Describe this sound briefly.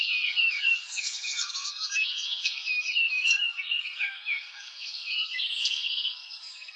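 A dense chorus of many songbirds chirping and trilling at once, high-pitched and continuous, with no low sounds beneath it.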